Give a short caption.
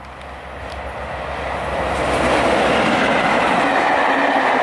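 Class 57 diesel locomotive, with its two-stroke EMD engine, approaching and passing at speed with a passenger train.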